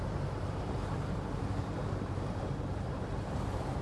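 Motorboat running at speed: a steady, loud engine drone with rushing water and wind buffeting the microphone.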